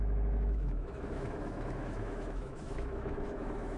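Motorhome's engine and road noise heard inside the cab while driving, a steady drone with a deep rumble that eases about a second in.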